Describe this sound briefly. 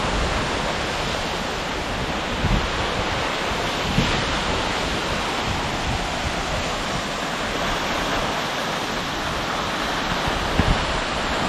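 Waterfall rushing steadily.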